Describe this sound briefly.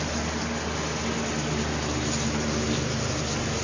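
A machine running with a steady, even hum and a low drone.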